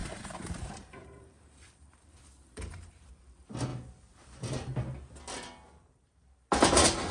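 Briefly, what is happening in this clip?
Metal baking pans scraping and knocking on the stone hearth of a wood-fired brick oven, in several short strokes.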